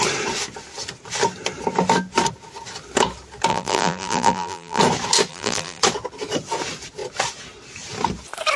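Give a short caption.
Hands working plastic electrical connectors, hoses and wiring in a cramped engine bay: irregular clicks, rattles and short rubbing scrapes while the glow plug module's connectors are being unplugged.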